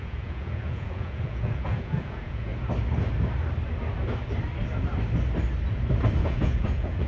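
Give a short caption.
Express train running on the track, heard from aboard.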